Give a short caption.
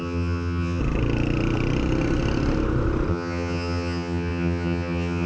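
A motor vehicle's engine running steadily, with road and traffic noise.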